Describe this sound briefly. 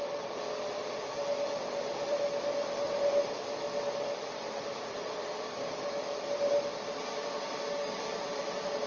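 Metal lathe running steadily while a scissor-type clamp knurling tool presses its wheels into a spinning brass workpiece: a continuous mechanical hum carrying a couple of close steady tones.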